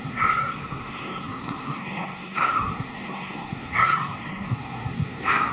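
Pet dog howling quietly in a run of whining calls, each sliding down in pitch, about five in all, a second and a half or so apart. The howling is set off by another dog howling at sirens.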